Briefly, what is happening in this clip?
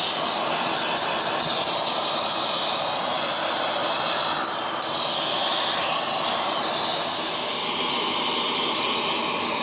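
Vacuum cleaner running steadily through its hose, the nozzle held against car dashboard and door-panel trim to suck up dust brushed into it. The whoosh shifts in tone now and then as the nozzle moves over the surfaces.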